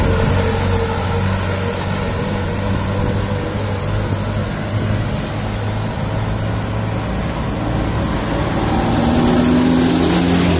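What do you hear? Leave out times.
Road traffic.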